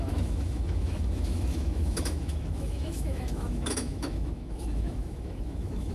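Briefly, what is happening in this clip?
A 1926 tram motor car running along its rails, heard from its open front platform.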